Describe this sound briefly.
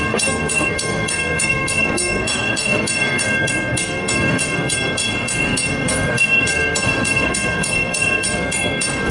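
Steel wheels of heavyweight passenger coaches rolling past on the rails at close range, a continuous rumble with a few steady high-pitched ringing tones above it.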